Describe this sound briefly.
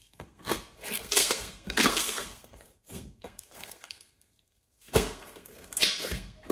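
Hands squishing and kneading a large mass of soft slime.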